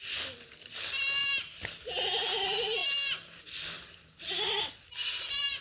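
A goat bleating four times, one call longer and wavering, over the regular scratching strokes of a short hand broom sweeping bare dirt ground.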